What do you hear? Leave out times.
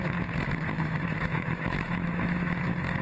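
Off-road rally buggy's engine running hard at a steady pitch as it drives on a gravel road, over a constant rushing noise.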